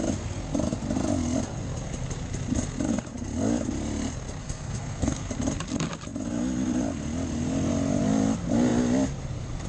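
Enduro motorcycle engine under way off-road, the throttle opening and closing so the revs rise and fall in short bursts, with a longer pull near the end.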